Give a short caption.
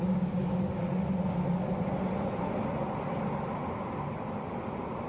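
Running noise heard inside a Toei Oedo Line 12-600 series linear-motor subway car with a Hitachi SiC inverter, moving at speed through the tunnel.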